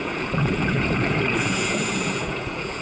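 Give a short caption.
Scuba diver's regulator breathing heard underwater: a short hiss of each inhalation and a rumble of exhaled bubbles.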